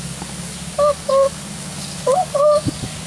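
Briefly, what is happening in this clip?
Common cuckoo calling its two-note 'cuck-oo'.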